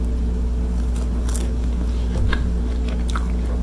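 A person chewing a bite of egg-white baguette dipped in olive oil and feta bread dip, faint, with a few scattered soft clicks.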